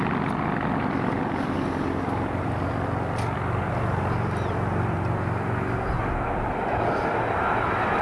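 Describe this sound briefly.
McDonnell Douglas MD-80 jet airliner on final approach with its landing gear down, its rear-mounted Pratt & Whitney JT8D turbofans making a loud, steady rush as it passes low.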